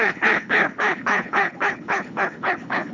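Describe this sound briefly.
A duck quacking.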